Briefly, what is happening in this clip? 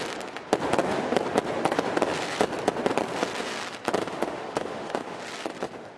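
Aerial fireworks going off.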